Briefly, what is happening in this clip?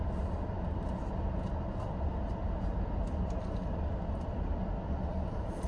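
Steady low rumble of a car's idling engine, heard from inside the cabin.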